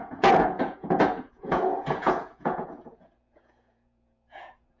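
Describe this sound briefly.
Metal baking pans clattering and scraping against each other and a wooden cupboard shelf as they are pulled out and moved: a quick run of knocks and clanks, a short lull.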